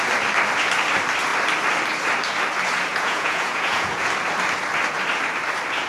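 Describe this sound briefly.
A last accordion chord dies away.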